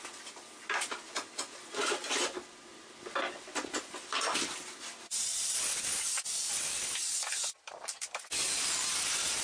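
Knocks and clatter of timber lengths and tools being moved about on a wooden workbench. About halfway through, this gives way to a steady hiss.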